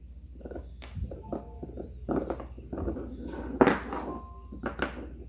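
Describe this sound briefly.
A puppy gnawing a hard nylon Nylabone chew stick: irregular clicks and scrapes of teeth on the stick.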